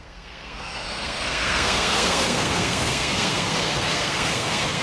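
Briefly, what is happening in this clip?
Shinkansen N700 series train passing through a station at high speed, about 300 km/h.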